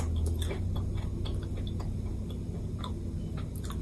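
A person chewing a mouthful of pan-fried blewit mushrooms: faint, soft mouth clicks and smacks, scattered irregularly over a low steady hum.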